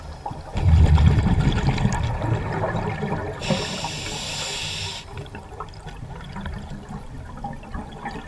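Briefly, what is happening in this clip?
Scuba diver breathing through a regulator underwater.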